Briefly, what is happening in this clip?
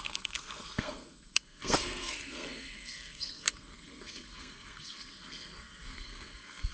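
Outdoor waterside ambience: a steady high-pitched hiss with faint scattered bird calls.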